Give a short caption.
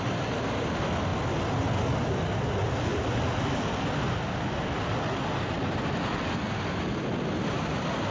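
Loud, steady jet noise from a group of KAI T-50B jet trainers, each driven by a single afterburning turbofan, running at high power.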